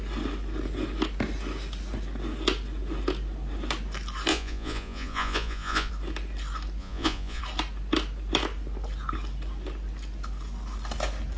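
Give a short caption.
Close-up crunching and chewing of a frozen ice block topped with frozen passion fruit pulp and seeds. Many sharp, irregular cracks sound as pieces are bitten off and crushed between the teeth, over a steady low hum.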